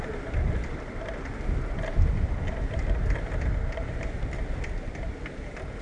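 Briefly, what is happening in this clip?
Riding noise from a camera on a moving bicycle: wind buffeting the microphone in uneven gusts over the hiss of tyres on asphalt, with scattered light clicks and rattles from the bike.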